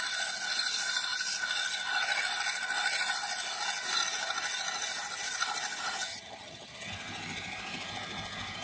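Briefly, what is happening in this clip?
Belt grinder running with a steady hiss from its abrasive belt.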